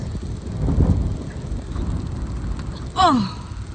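Children's voices: a loud breathy exclamation right at the start, then a short cry falling in pitch about three seconds in.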